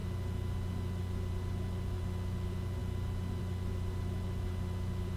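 Steady low electrical hum with a faint even hiss, unchanging throughout; no distinct strokes or other events stand out.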